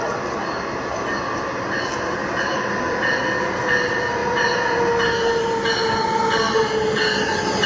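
Battery-powered LEGO passenger train approaching on plastic track: a steady motor whine that sags slightly in pitch, with regular clicks of the wheels over the track joints, growing louder as it nears.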